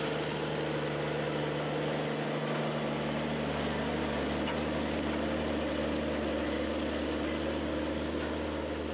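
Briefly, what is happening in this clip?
Diesel engine of a 535-horsepower Case IH Steiger 535 articulated tractor running steadily under tillage load as it pulls a coulter chisel through the soil.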